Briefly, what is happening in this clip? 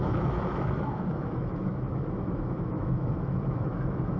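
A car driving: steady engine and road noise.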